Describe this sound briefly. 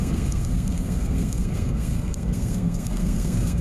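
Steady low rumble of a vehicle being driven, heard inside the cab: engine and tyre noise on a snow-covered road.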